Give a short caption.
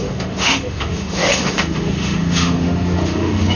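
Large knife cutting tuna on a wooden chopping block.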